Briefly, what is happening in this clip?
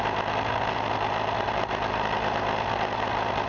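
Paramotor trike engine and propeller running steadily at low throttle.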